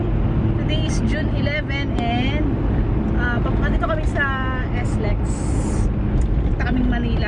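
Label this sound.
car interior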